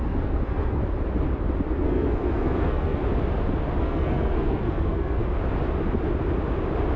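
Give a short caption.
Steady road and wind noise of a car driving, a constant low rumble with no engine revving or other distinct events.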